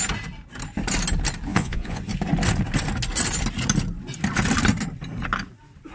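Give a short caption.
Old metal hand tools (wrenches, pliers, files, screwdrivers) clinking and clattering against each other as a hand rummages through a suitcase full of them.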